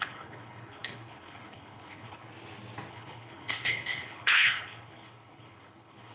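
A metal spoon clinking lightly against a glass bowl a couple of times. A quick run of clinks follows about three and a half seconds in, then a short, louder clatter. A low steady hum runs underneath.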